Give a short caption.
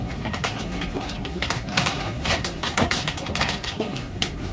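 Plastic candy wrapper crinkling and crackling in irregular bursts as a stiff bag of Kit Kat Minis is worked open by hand, with a steady low hum underneath.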